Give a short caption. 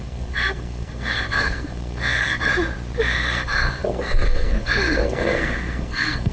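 A man crying: ragged, gasping sobbing breaths with short broken vocal catches, over and over.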